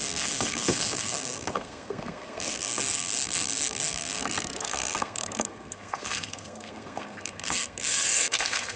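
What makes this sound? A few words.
fishing reel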